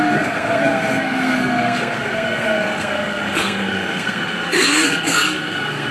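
Inverter and traction-motor whine of a JR East E233 series electric train, falling steadily in pitch as the train brakes into a station, with wheel and rail noise heard inside the car. A brief loud burst about four and a half seconds in.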